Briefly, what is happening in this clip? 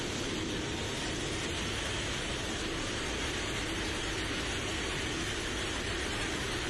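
C-130J Super Hercules heard from inside its cargo hold in flight with the rear ramp open: the four turboprop engines and the air rushing past the ramp blend into one loud, steady roar with no breaks.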